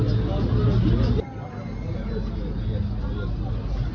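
Background chatter of several people talking at once. It cuts off abruptly about one and a half seconds in to quieter, more distant voices over a low steady hum.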